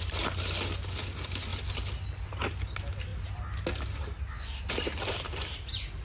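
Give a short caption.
Dry twigs and wooden planks rustling and knocking as they are stacked by hand into a brick hearth.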